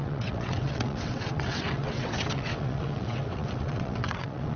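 Scissors cutting red construction paper: faint, irregular snips with the rustle of the sheet being turned.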